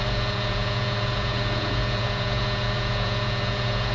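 Steady low electrical hum with faint hiss: the background noise of the recording, heard while no one speaks.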